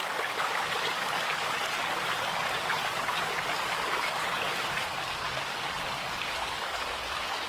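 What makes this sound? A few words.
stream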